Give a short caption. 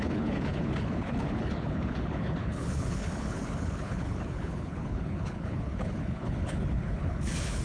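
Elevated subway train running along the steel structure.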